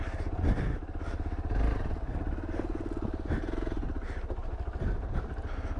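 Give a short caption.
Hero Xpulse 200's single-cylinder engine running under load as the motorcycle climbs a steep, rough off-road trail, with frequent sharp knocks throughout.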